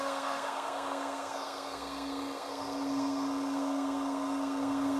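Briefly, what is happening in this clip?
Ryobi 2 HP plunge router running steadily at high speed, its bit cutting a fin-box slot into a polyurethane foam surfboard blank through an aluminium routing jig.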